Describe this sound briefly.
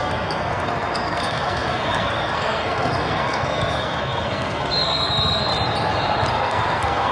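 The din of a busy volleyball tournament hall: many sharp thuds and slaps of volleyballs being hit and bouncing across many courts, over a constant murmur of voices, echoing in the large hall.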